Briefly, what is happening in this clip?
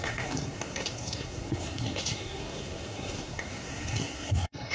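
Rice-flour murukku dough deep-frying in hot oil in a steel bowl: steady sizzling with many quick crackling pops.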